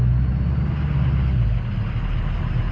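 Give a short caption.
Ford F-250's 6.0 Powerstroke V8 diesel engine working as the truck plows snow.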